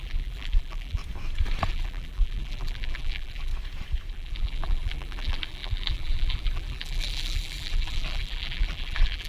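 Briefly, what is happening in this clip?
Full-suspension mountain bike rolling along a dirt singletrack: a steady low rumble with tyres crackling over the dirt and frequent small rattles and clicks from the bike over bumps.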